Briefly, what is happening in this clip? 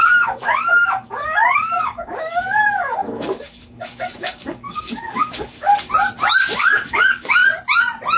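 A litter of young puppies whining and yelping: a rapid string of short, high cries that rise and fall, coming in several bouts with brief lulls between them.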